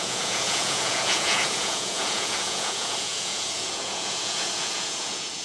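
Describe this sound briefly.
Boeing 757-300's jet engines running at low power as it taxis, a steady jet noise with a thin whine.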